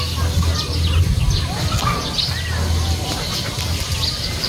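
Birds chirping, many short high calls scattered through, over a steady low rumble.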